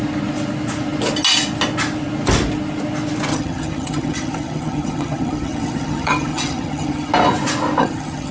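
Metal kitchen utensils clinking against pots, pans and dishes about five times, sharp separate knocks over a steady low hum.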